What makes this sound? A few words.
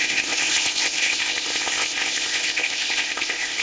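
running water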